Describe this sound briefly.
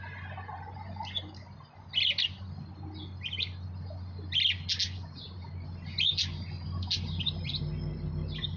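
Pet budgerigars chirping: short, sharp, high chirps, singly and in quick pairs, on and off.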